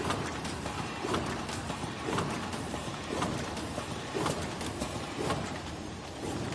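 Automatic cartoning machine running, inserting candy pouches into boxes: a steady mechanical clatter with a louder clack about once a second as the machine cycles.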